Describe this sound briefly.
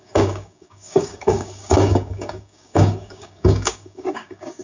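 Panasonic Toughbook CF-18 being turned into a tablet: a series of irregular knocks and clunks as the screen is swivelled on its hinge and the case is handled and set down on the bench.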